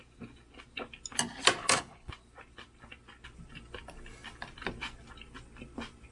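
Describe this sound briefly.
Someone slurping ramyun noodles.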